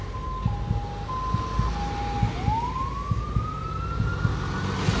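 Fire-brigade vehicle's siren sounding a two-tone hi-lo pattern, switching tones about every half second. About two and a half seconds in it changes to a wail that rises slowly and starts to fall near the end. A low rumble runs underneath.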